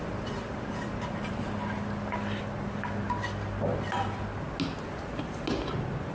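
Kitchen utensils tapping and scraping against a nonstick frying pan and a bowl as sauce is scraped out and stirred in: a few sharp, irregular clicks, the loudest near the end.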